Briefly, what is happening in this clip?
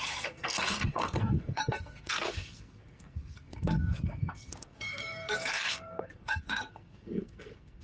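Repeated scraping strokes of a steel trowel through wet cement mix in a steel mould.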